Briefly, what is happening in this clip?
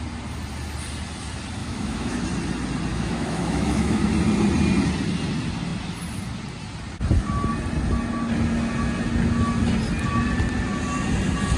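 Peterbilt 320 garbage truck with an Amrep side loader pulling away on a wet street.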